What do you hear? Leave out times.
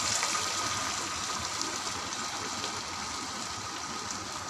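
Balls of grated bottle gourd and besan batter deep-frying in hot oil in a kadhai, a steady sizzle.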